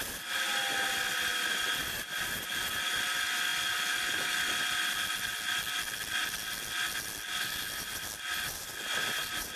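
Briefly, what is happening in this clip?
Lathe spinning a cast resin cholla-skeleton blank while a hand-held tool cuts into it: a steady hiss of cutting over the lathe's high whine, with a few sharp ticks.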